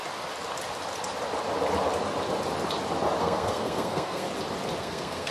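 Steady summer rain with scattered drops ticking close by, and a rumble of thunder that swells about one and a half seconds in and rolls on.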